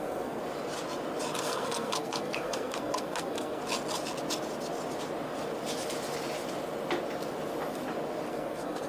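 A paintbrush being swished and tapped inside a styrofoam cup of dye reducer to clean it: light, irregular clicks and rubbing over a faint steady hum.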